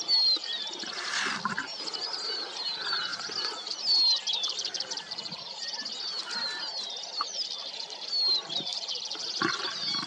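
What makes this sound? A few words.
lion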